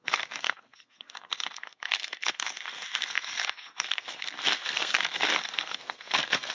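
A book parcel's wrapping being cut open with scissors and torn off a hardback, with dense, irregular crinkling and tearing throughout.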